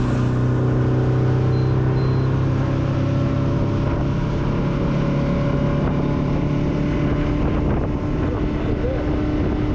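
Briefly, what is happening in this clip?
Boat's outboard motor throttling up from idle.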